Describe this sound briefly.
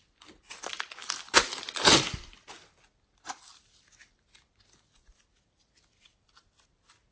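Close-up handling of plastic, a piping bag squeezed to pipe clay and small plastic containers picked up and opened.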